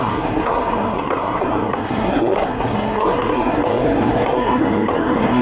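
Badminton rackets striking a shuttlecock in a fast rally: about ten sharp, evenly spaced hits over steady hall noise.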